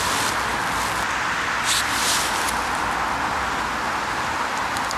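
Steady rushing background noise with a few faint light clicks about one and a half seconds in and again near the end.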